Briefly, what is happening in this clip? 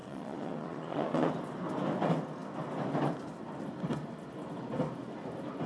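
Running noise of a limited express train heard from inside the carriage: a steady low rumble.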